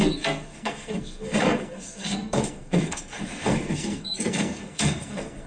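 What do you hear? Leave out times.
Refrigerator shelves, bottles and a carton being handled and set back into an open fridge: a run of irregular plastic and glass clunks, knocks and rattles.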